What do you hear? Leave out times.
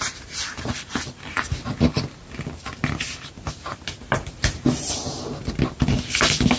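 A sheet of paper being folded and creased by hand: irregular rustling, sliding and crisp creasing strokes.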